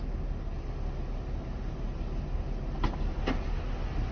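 Car engine idling with a steady low rumble, heard from inside the car's cabin; two short knocks come about three seconds in.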